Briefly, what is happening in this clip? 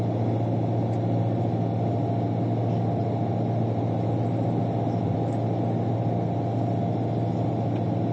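Bus engine and road noise heard from inside the cabin while cruising, a steady low drone that does not rise or fall, with two faint clicks.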